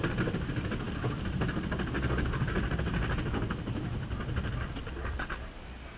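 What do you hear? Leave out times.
Electric skateboard wheels rolling over the wooden plank deck of a footbridge: a loud rumble with rapid clatter from the board joints.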